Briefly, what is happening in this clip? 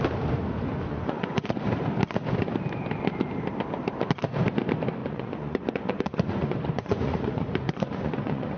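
Aerial fireworks display.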